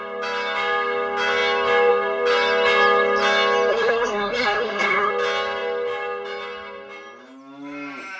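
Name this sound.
church bells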